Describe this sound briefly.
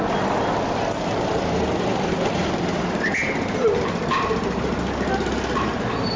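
Busy street noise: vehicle engines running amid many voices talking.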